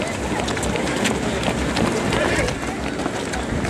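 Footsteps of a large pack of half-marathon runners on an asphalt road: many running shoes striking the road in a dense, uneven patter, with indistinct voices of people nearby.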